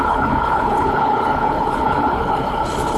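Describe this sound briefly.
Steady mechanical hum of kitchen machinery, like a ventilation fan, with a few sharp clinks of dishes or utensils.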